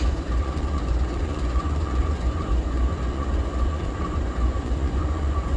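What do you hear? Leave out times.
Diesel-electric freight locomotives idling and creeping together to couple.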